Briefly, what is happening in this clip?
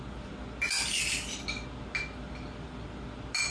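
Metal tablespoon scooping sugar from a small metal cup and tipping it into a glass bowl: a few sharp clinks of metal on metal, with short scraping sounds.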